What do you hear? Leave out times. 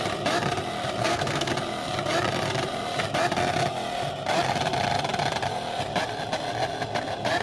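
LSX V8 engine of a custom street car running loudly close to the microphone, a dense stream of uneven pulses.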